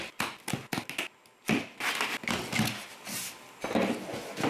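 Cardboard parts box being opened by hand: sharp clicks and snaps in the first second or so as the plastic packing straps come off, then scraping and rustling of cardboard as the lid is lifted, with a few more knocks near the end.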